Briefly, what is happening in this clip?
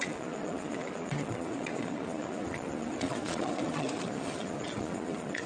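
Hands handling a small plastic toy airplane car.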